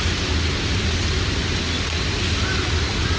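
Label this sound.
seasoning packet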